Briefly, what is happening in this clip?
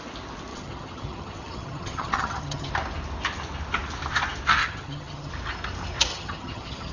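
Scattered light knocks and clicks from bears handling hanging food feeders, a ball feeder on a chain, over a steady low outdoor hum.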